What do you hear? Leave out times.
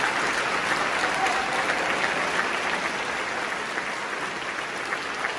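Audience applauding.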